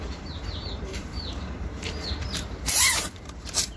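Plastic packing strap pulled through the slots of a plastic crate: one sharp zipping scrape about three seconds in, followed by a few light clicks.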